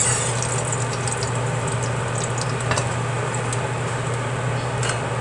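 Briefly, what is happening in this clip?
Oil sizzling steadily in a stainless steel frying pan as shrimp fritters fry, with a few light clinks of a metal ladle against the pan.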